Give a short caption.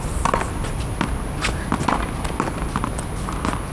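Tennis ball hit against a practice wall again and again.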